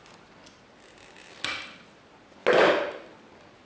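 Two sharp snaps of hand pliers cutting electrical wire at a wall socket box, about a second apart, the second louder with a short ring-out.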